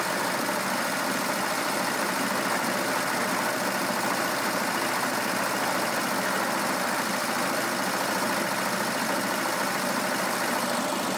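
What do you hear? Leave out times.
Villiers MK25 stationary engine running steadily, belt-driving a 12-volt generator.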